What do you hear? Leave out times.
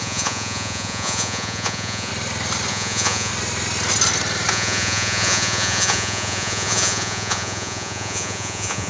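Small engine of a ride-on 'Vegi Rider' vegetable transplanter running steadily as it plants.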